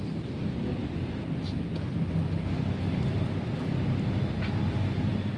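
A wheel loader's diesel engine, out of the machine on a test stand with drum-fed fuel hoses, running steadily at idle while it is checked for any odd sound.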